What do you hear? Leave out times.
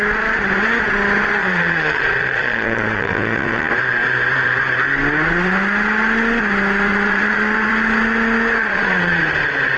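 Small two-stroke engine of a 1/5-scale gas RC buggy (HPI Baja 5B) running as it drives, its pitch repeatedly climbing and falling back with the throttle.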